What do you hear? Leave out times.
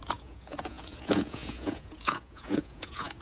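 An icicle being bitten and chewed.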